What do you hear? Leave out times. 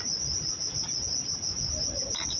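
A cricket trilling without a break: a faint, steady, high-pitched pulsing chirp. A few soft rustles and taps sound over it as pieces of nut are set down on a plate.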